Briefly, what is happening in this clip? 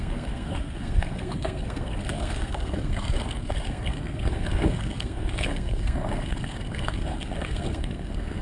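Water rushing along a Merit 25 sailboat's hull as it sails in a fresh breeze, with steady wind noise.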